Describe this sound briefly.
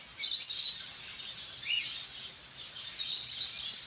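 Zebra finches in an aviary calling.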